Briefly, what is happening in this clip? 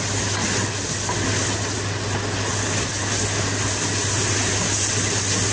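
Chopped onions sizzling quietly in hot oil in a pot, stirred with a wooden spatula that gives a few faint taps against the pan.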